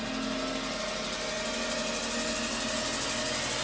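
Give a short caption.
Trailer sound-design swell.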